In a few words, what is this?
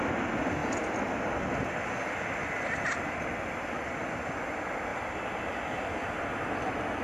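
jet engine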